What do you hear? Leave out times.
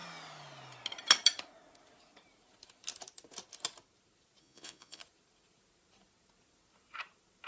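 Electric planer mounted in a table rig running at a steady pitch just after starting up.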